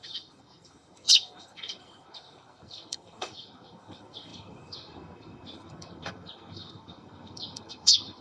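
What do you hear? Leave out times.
Eurasian tree sparrows chirping.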